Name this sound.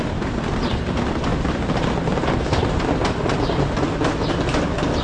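rain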